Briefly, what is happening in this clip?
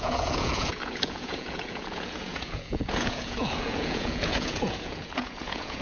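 Mountain bike riding down a dirt singletrack: wind buffeting the bike-mounted camera's microphone and tyres rolling over the trail, with sharp knocks and rattles of the bike over bumps several times.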